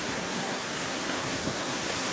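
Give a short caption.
Steady loud roar of a flooded brook, fast muddy water churning over itself in standing waves.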